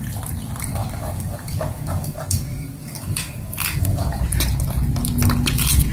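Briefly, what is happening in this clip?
Baby macaques biting and chewing raw cucumber and carrot.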